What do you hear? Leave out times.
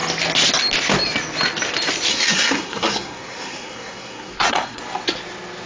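Handling noise of a 12-inch vinyl record and a DJ turntable: irregular clicks, knocks and rustles.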